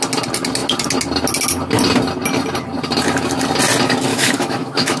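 Gas stove igniter clicking rapidly while a burner is lit under a saucepan of water, ending in one sharp click about two seconds in. A brief rustle follows near the end.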